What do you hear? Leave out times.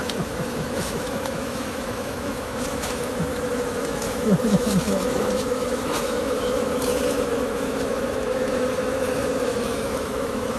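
A colony of wild honey bees humming steadily in a cut-open tree trunk.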